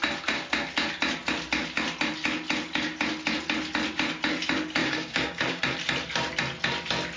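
Hydraulic ram pump's swing check (waste) valve slamming shut over and over in an even, rapid clacking, about four strikes a second, as it is cycled by hand to get the pump running, with water spurting from the valve.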